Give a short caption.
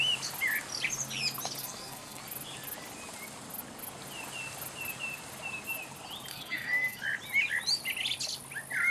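Songbirds chirping and singing in many short rising and falling notes.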